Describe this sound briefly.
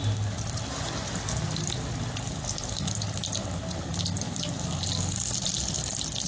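Bread rolls deep-frying in hot oil in an iron kadhai: steady sizzling with many quick crackles and pops.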